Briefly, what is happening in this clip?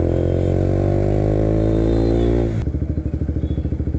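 KTM RC 200's single-cylinder engine pulling in gear, its pitch climbing slowly.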